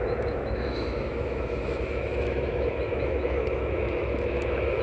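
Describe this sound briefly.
Steady low hum of distant road traffic.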